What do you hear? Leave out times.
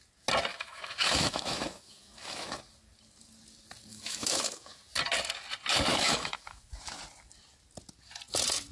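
A steel shovel scraping and digging into stony, gravelly ground.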